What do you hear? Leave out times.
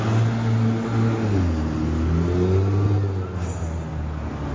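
Street traffic with a road vehicle's engine running close by.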